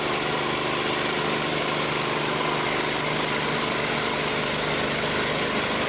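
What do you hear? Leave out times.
Engines of homemade all-terrain vehicles running steadily.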